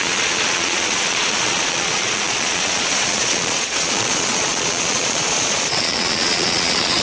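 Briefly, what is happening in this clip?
Steady hiss of heavy rain and rushing water.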